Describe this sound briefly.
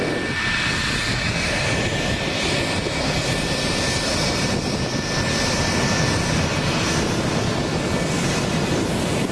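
Twin-engine F-15E Strike Eagle fighter jet taking off at full power, a loud rushing jet roar that swells and falls in pitch as it passes.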